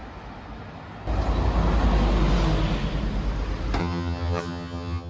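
Steady vehicle rumble and hiss that gets suddenly louder about a second in, with two sharp clicks near the end.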